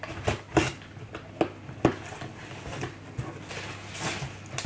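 A parcel being unpacked by hand: a string of sharp clicks and knocks from the box and its contents, with a rustle of packaging near the end.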